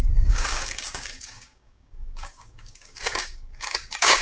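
A foil trading-card pack wrapper being torn open and crinkled by hand: one long rustling tear at the start, then several shorter sharp crinkles.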